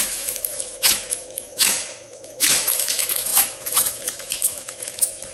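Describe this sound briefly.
Hands kneading, squeezing and stretching a large lump of glossy slime, giving dense, irregular sticky crackles and clicks as it pulls apart and folds, in louder clusters when it is pulled hardest.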